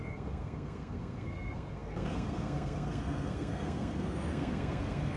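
Steady background noise, a low rumble with hiss and no distinct events. About two seconds in it changes abruptly to a louder, brighter steady noise.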